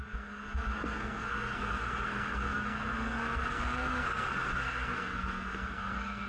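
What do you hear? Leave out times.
Snowmobile engine running under way across snow.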